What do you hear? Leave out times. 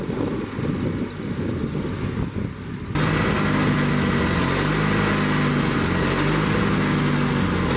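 The 18 hp engine of a Wood-Mizer LT30 portable sawmill running steadily, with a regular pulsing in its hum.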